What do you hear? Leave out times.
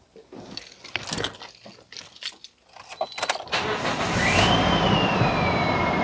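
A few clicks and knocks.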